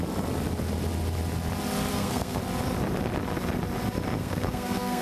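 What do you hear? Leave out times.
DJI Phantom 2 quadcopter's electric motors and propellers buzzing steadily, with wind rushing on the microphone.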